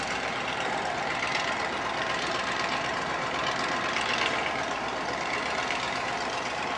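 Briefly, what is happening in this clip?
Steady outdoor background noise of city traffic, an even rumble and hiss with no distinct events.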